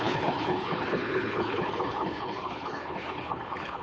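Freight train wagons rolling past, wheels clattering on the rails, the noise fading steadily as the end of the train goes by.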